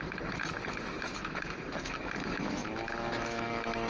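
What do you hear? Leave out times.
Gas engine of a 30% scale Yak 54 RC airplane running at low throttle, with a rattle of clicks.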